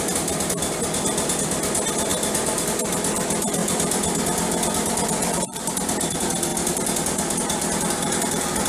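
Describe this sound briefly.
Echo PB500T backpack blower's two-stroke engine running steadily, with the rush of its fan, after its no-start fault was repaired.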